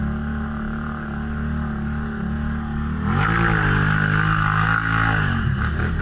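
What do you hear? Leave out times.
Can-Am ATV engine droning steadily as it pushes through deep water.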